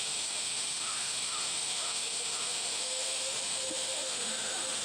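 Steady, dense high-pitched drone of a cicada chorus.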